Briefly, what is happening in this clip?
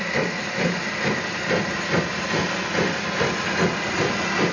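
Steam locomotive, the L&YR Class 27 0-6-0 No. 52322, starting away. Two short whistle toots.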